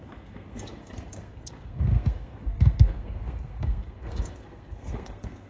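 Handling noise from a Canon A-1 SLR body worked over by gloved fingers: scattered small clicks and rubbing, with a few soft knocks about two to three seconds in.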